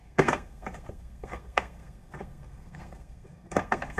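Hand tools being handled in the slots of a moulded plastic tool case: a series of sharp plastic clicks and knocks, with a quick cluster of them about three and a half seconds in.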